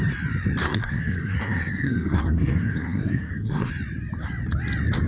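Gulls calling, short harsh arched cries repeating several times a second and overlapping, over a low steady rumble.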